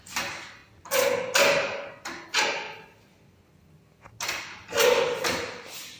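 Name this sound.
handling noise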